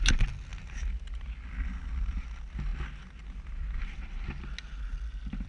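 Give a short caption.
Ice skate blades scraping and gliding over rough lake ice while a hockey stick handles a puck, with three sharp clicks of the stick striking the puck. A low rumble of wind on the microphone runs underneath.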